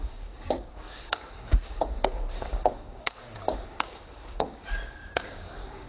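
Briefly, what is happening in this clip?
A table tennis ball played back and forth in a fast rally.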